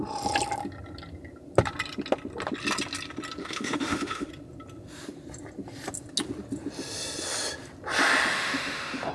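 Water being poured and splashing in bursts, loudest near the end, among knocks and clatter of things being handled.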